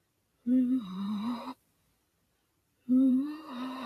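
A person's voice making two drawn-out wordless sounds, each about a second long, held at a steady pitch with a slight wobble.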